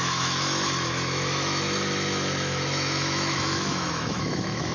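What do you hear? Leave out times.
Honda ATV engine running under way, its pitch rising and falling several times as the throttle opens and closes.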